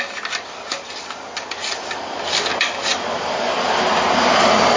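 Antique 2-hp Briggs & Stratton engine being pull-started after a shot of carburetor cleaner: a few sharp clicks and knocks from the rope and handling, then about three and a half seconds in the engine catches and runs up, loudest near the end.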